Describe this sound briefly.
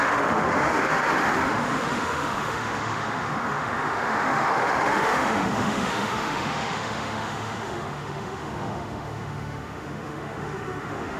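Road traffic.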